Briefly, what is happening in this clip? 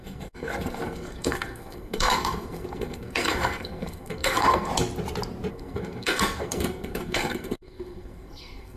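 Metal clinking and scraping against an aluminium pressure-cooker pot, as from a spoon or lid being handled in the curry pot.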